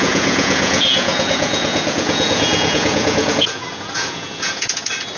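An engine running with a fast, even beat, which cuts off abruptly about two-thirds of the way in, followed by a few light clicks and taps.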